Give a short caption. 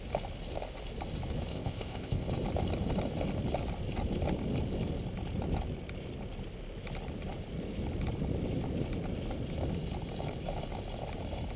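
Wind and rolling noise on the camera while riding a bicycle along a paved path. It starts as a loud low rumble.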